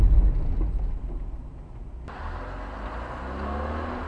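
Road and engine noise of a car driving, heard from inside the cab through a dashcam: a heavy low rumble at first, then an abrupt change about two seconds in to a quieter, brighter traffic noise in which an engine note rises slightly.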